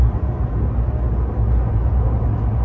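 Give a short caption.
Tokyu new 5000 series electric train running at speed, heard from inside the driver's cab: a steady rumble of wheels on rails.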